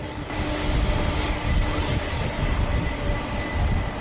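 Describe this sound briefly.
Kalitta Air Boeing 747-400F freighter's four turbofan engines running as it rolls along the runway after landing.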